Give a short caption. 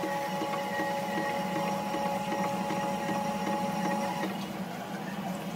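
Front-loading washing machine running a wash, its drum turning with sudsy water: a steady motor whine over a low hum.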